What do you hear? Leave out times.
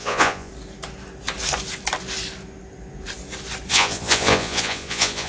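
Tissue paper and packaging rustling and crinkling as items are handled and set into a cardboard box, with scattered clicks and knocks.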